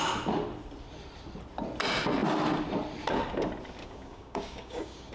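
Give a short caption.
Steel gears and shift parts of an opened Polaris transmission clinking and scraping against the case as the gear set is worked up and out, with locking pliers holding the shift lever. The sound comes in four or five separate bursts of metal clatter.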